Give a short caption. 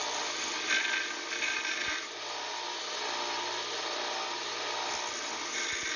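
A few small handling clicks.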